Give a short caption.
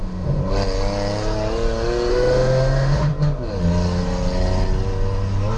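Hyundai HB20 1.0 three-cylinder engine heard from inside the cabin, its exhaust cutout valve open, pulling through the gears. The pitch climbs and falls again and again as the driver accelerates, shifts and lifts off.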